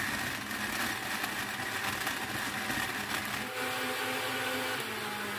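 Electric countertop blender running at full speed, its jug holding peach pulp, milk and ice; the clattering of ice against the blades eases about three and a half seconds in, leaving a steadier motor whine.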